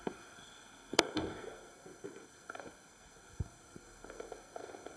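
A few sharp clicks and knocks as a mobile phone is handled and put down on a wooden desk, the loudest crack about a second in, followed by a dull thump as an arm comes down on the desk.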